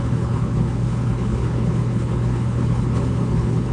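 Steady low hum with a faint even background hiss, unchanging throughout; no distinct events.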